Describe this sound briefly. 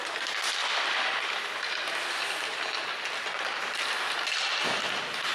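Ice hockey skate blades scraping and carving across the ice, with sharp clacks of pucks off sticks and boards, in a large, nearly empty rink.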